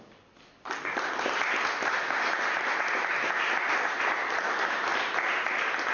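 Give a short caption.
Audience applauding.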